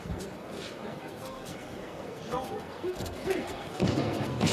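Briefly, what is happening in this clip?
Boxing gloves landing punches at close range.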